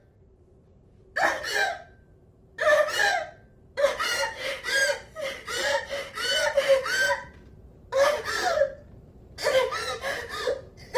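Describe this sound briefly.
A woman sobbing hard and gasping for breath in short, ragged cries.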